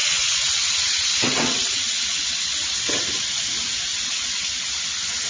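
Raw chicken pieces hitting a hot wok of fried spice paste in ghee, setting off a loud sizzle that starts suddenly and then holds steady, slowly easing off. Two brief knocks about one and two and a half seconds in.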